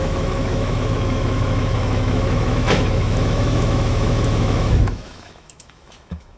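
Honda Gold Wing's flat-six engine idling steadily, with one sharp click near the middle, then switched off about five seconds in: the running stops abruptly, leaving a few faint clicks.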